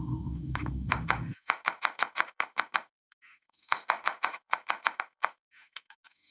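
Chef's knife rapidly chopping shallots on a wooden cutting board: two quick runs of sharp taps, about six a second, with a short pause between and a few fainter taps near the end. A low background hum cuts off about one and a half seconds in.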